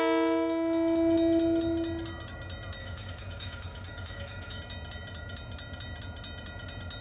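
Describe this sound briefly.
Two DFB-class diesel locomotives approaching under power, with a rapid regular pulsing throughout.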